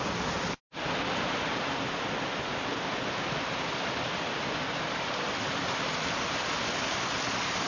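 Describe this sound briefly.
Small mountain waterfalls and cascades rushing steadily over rock, a dense even roar of falling water.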